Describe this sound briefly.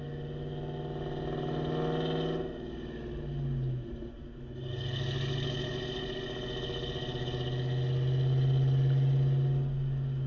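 Exhaust of a 2000 Ford Mustang GT's 4.6-litre V8, through a Mac H-pipe and Flowmaster Super 44 mufflers, recorded close to the tailpipes while driving. The note rises and falls in pitch several times as the car accelerates and eases off.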